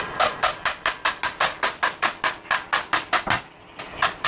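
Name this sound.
planer housing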